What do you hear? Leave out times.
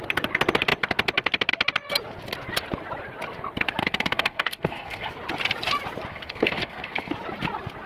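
Wooden slats knocking and clattering as they are handled on a wooden frame, with birds calling.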